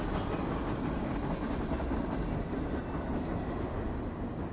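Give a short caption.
Freight cars of a long train rolling past, a steady rumble of steel wheels on rail with repeated clacks from the wheels.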